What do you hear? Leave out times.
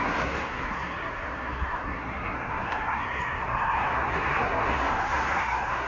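Passing vehicle noise beside a wet city street.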